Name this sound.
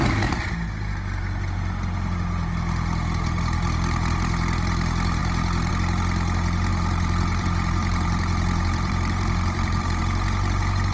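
car engine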